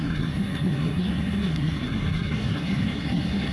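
Veterok-8 two-stroke outboard motor, fitted with a Stihl MS 660 chainsaw carburettor, idling steadily.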